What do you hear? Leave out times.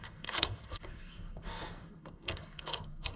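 Irregular metallic clicks and clacks of a rifle being handled on top of a plastic barrel.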